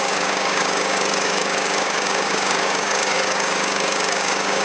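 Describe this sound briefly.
Small engine running steadily at a fixed speed, in standard trim without HHO, driving a generator under a steady electrical load of about 350 watts. The note holds even, with no change in speed or loudness.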